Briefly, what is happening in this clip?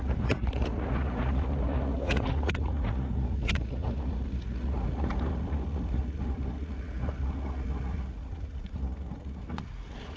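Riding noise of a mountain bike picked up by a GoPro: a steady rush of wind and tyre rumble, with many sharp rattles and clicks from the bike.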